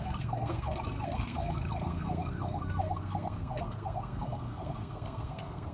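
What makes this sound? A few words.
siren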